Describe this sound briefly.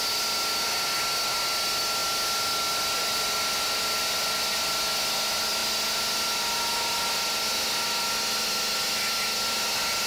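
Bridge saw's circular stone-cutting blade sawing through a granite slab: a loud, steady cutting noise with one high tone held throughout.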